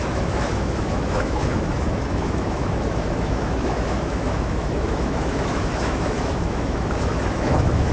Wilhelm-Spiritus-Ufer, Bonn, Deutschland - Modern shipping Rhine
This recording was made on a rowing pier in the Rhine River in Bonn, Germany. A modern cargo ship with its turbine engine passes by.